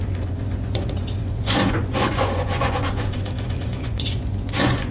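Knife and fork cutting through a crisp-skinned fried pempek on a wooden cutting board: scattered scraping and rubbing of the blade against the crust and board, with a few sharper scrapes about two seconds in and near the end.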